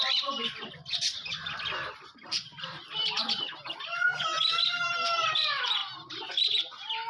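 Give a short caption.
Many caged birds calling over one another.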